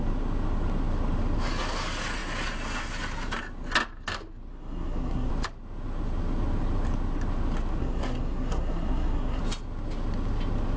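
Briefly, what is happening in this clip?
An engine runs steadily.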